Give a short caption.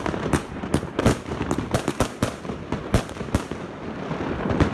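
Zena 144-shot firework cakebox firing.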